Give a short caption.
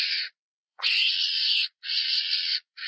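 Mongoose (chồn đèn) lure call.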